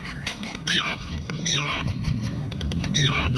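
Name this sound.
avocet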